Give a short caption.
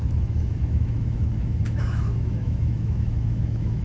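Steady low rumble inside the cabin of a Boeing 777 taxiing after landing: engine hum and the wheels rolling over the taxiway.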